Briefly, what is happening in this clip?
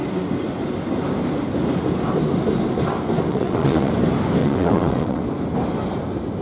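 Freight train of autorack cars rolling past at close range.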